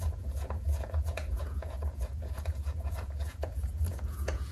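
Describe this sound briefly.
Light, scattered clicks and rattles of small plastic RC car parts being handled and fitted by hand, over a low steady hum.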